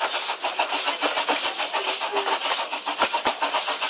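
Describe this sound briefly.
Narrow-gauge steam locomotive letting off a heavy hiss of steam, broken by a quick, uneven run of puffs, as it draws the train slowly along the platform.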